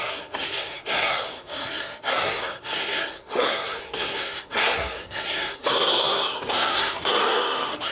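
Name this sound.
breathing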